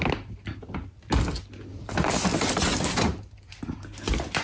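Paper gift bags rustling and crinkling inside a brown paper shopping bag as they are handled, with a short knock about a second in.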